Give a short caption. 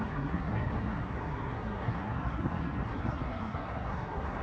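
Steady outdoor background noise with a low rumble and a few faint high chirps.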